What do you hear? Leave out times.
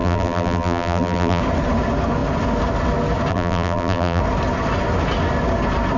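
Metso 130 jaw crusher and its vibrating grizzly feeder running, crushing blasted limestone. A steady, heavy rumble with rocks knocking and clattering through it and a constant hum underneath.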